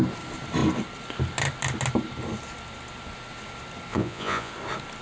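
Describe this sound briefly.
Canon TX 35mm film SLR being handled and worked by hand: many separate sharp mechanical clicks from its controls, mixed with rubbing and rustling of hands on the body and lens. A faint steady high tone runs underneath.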